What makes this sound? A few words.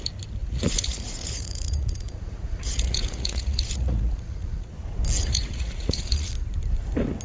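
fishing reel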